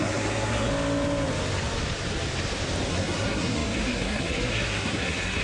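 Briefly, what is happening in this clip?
Motorcycle engine pulling through bends under steady wind rush on the helmet microphone.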